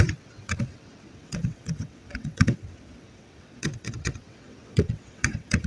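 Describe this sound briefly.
Laptop keyboard being typed on: quick, irregular key clicks in short bursts, word by word.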